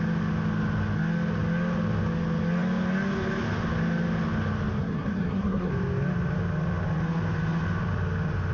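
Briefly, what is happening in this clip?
A 2000 Ski-Doo Summit 800's two-stroke twin engine running under way on the trail.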